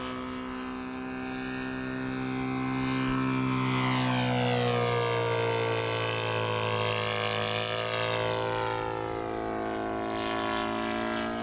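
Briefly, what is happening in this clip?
Saito FG-57TS twin-cylinder four-stroke petrol engine and propeller of an RC aerobatic biplane in flight, a steady droning note that shifts in pitch and loudness as the plane manoeuvres.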